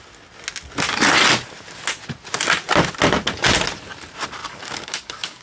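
Wooden sand-casting flask being worked loose by hand: a scrape of wood on packed sand, then a quick run of sharp knocks and clicks, with lighter ticks after.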